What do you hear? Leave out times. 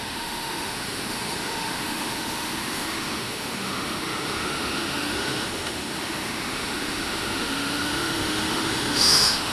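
Motorcycle engine and road noise, faint, rising in pitch several times as the bike accelerates through the gears.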